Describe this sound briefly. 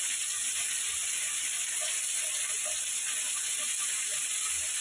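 Sliced red onions hitting hot oil in a kadai.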